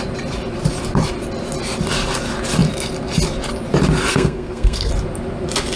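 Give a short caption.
Cardboard product box being handled and opened: irregular rustling, scraping and crinkling of card and paper.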